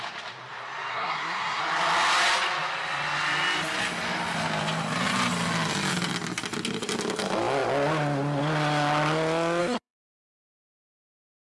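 Racing car engine revving hard; its note climbs about seven and a half seconds in and holds high, then the sound cuts off suddenly.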